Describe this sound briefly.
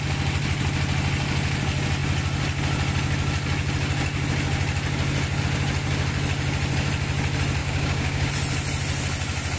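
Sawmill band saw running and ripping a long hardwood log lengthwise: a steady machine drone with the hiss of the blade through the wood.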